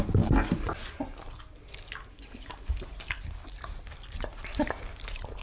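Pet pig crunching and chewing Cheerios picked up off the carpet: many short crisp crunches, with a few heavier thumps in the first second.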